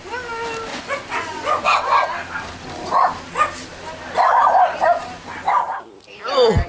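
Dogs barking and yipping again and again, with people's voices mixed in.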